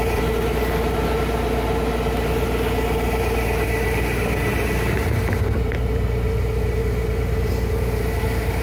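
Waukesha positive-displacement must pump running steadily with a constant hum, drawing Pinot Noir must through a large-diameter hose. A few brief knocks about five seconds in.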